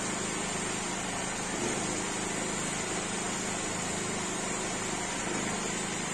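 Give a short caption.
Steady mechanical running of an old metal-cutting circular saw (cold saw) powered by a Blackstone BG 11050-FullPower petrol generator.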